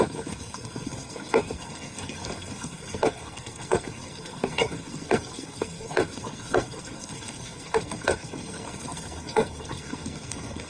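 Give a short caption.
Knife chopping pork fat on a wooden chopping block.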